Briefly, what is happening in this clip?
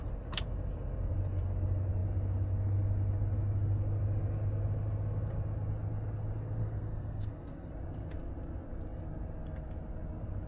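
Volvo FH truck engine running with a steady low hum.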